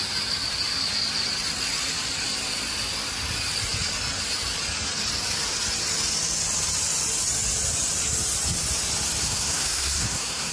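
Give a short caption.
Portable battery-powered sprayer running steadily, its pump humming under the continuous hiss of a fine water jet spraying across solar panels.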